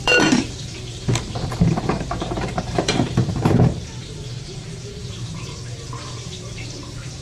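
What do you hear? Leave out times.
Pots, pans and utensils clattering.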